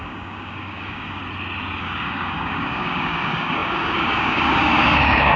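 A large vehicle approaching and passing close by on a wet road: a tyre hiss that swells steadily and is loudest as the vehicle goes past near the end, with a low engine rumble at the peak.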